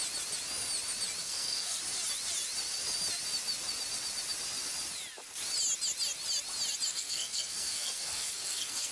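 Angle grinder with an abrasive disc running at high speed against the wood of a vase blank: a high whine that wavers as the disc bites and eases off, with a gritty grinding noise. It drops out briefly about halfway through, then comes back.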